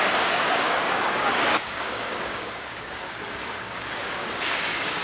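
Seawater lapping and splashing right at the microphone, a dense rushing noise that cuts off suddenly about two seconds in. A softer, steady sea-and-wind hiss follows, and the rushing returns near the end.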